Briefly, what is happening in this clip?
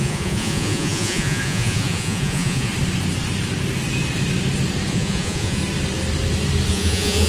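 An engine running steadily.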